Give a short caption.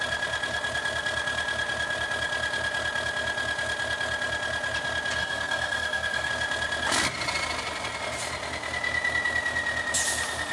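Scania R142 truck's V8 diesel engine running.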